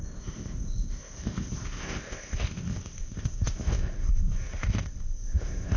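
Footsteps through tall grass and brush, with clothing and gear rustling and irregular low thumps, over a steady high hiss.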